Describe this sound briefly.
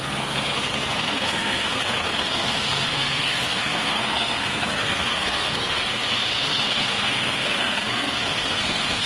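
HO scale model train running steadily along its track, heard from a camera riding aboard it: an even, unbroken running noise with a strong high hiss.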